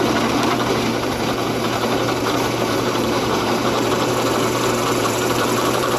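Drill press running steadily with a constant hum as its starter bit bores a centre hole into an end-grain wooden pen blank.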